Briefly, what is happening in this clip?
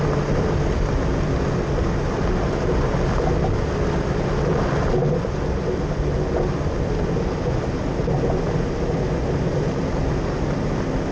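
Jeep driving along a dirt road: the engine runs steadily under a low rumble of tyres on gravel and wind.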